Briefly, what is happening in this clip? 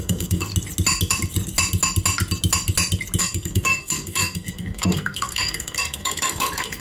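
Metal fork beating eggs in a ceramic bowl: rapid, continuous clinking and scraping of the fork against the bowl.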